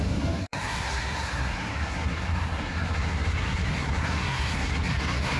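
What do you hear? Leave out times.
Road traffic on a wet road: steady tyre hiss with the low rumble of passing cars.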